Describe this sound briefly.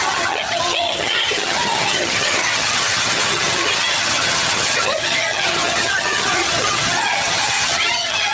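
Steady rush of water falling into the gorilla enclosure's moat.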